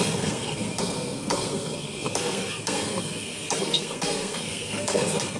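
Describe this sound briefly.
Narrow-gauge steam locomotive Elf.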